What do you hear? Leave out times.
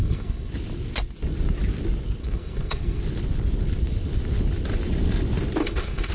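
Downhill mountain bike running fast down a dirt forest trail, heard from a helmet camera: wind buffeting the microphone over tyre and frame rattle.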